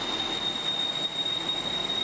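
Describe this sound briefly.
ÖBB regional train pulling out along the platform.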